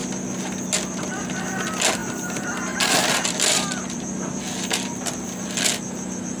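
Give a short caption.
Small boat engine running steadily at an even pitch, with scattered sharp knocks and a few short rushing noises over it.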